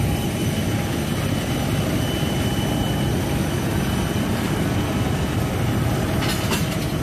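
Steady jet aircraft noise on an airport apron: a constant rumble with a faint high whine running through it.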